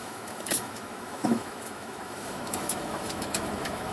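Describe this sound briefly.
2007 Subaru Forester's flat-four engine and tyres driving over a rough dirt forest track.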